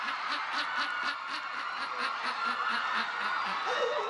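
A room of people laughing, with a man laughing along, in quick repeated bursts of about four a second that keep up steadily throughout.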